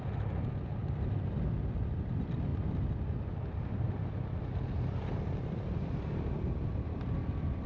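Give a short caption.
Motor scooter engine running while riding along a road, its note shifting in pitch a few times with speed, under heavy rushing noise from wind and the road.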